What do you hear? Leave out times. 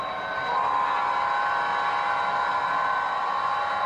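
HO scale model freight train of tank cars rolling past on the layout track.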